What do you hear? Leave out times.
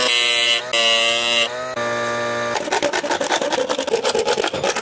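Small power tools working grey PVC in a run of short, abruptly cut clips: a small motor spinning a sanding disc with a steady whine as a PVC part is ground against it, and a drill boring the part with a step bit in short bursts.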